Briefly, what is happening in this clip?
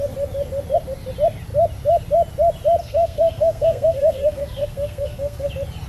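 Caged decoy alimokon doves calling: long strings of rapid, low hooting notes, one string after another, with two louder strings that rise a little in pitch.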